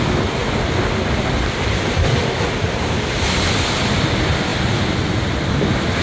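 Wind buffeting the microphone over a steady rush of surf breaking on limestone sea cliffs.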